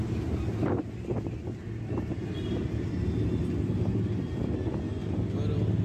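Cabin noise of a moving city bus: the engine drones steadily, with a few knocks and rattles from the body early on. The engine gets louder over the last two seconds.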